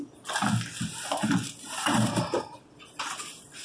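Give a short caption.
Aluminium foil tape being worked: the paper backing liner peeled and crinkled, tape pulled off the roll and rubbed down onto the edges of a cardboard box, in a string of short, irregular crinkling and scraping rustles.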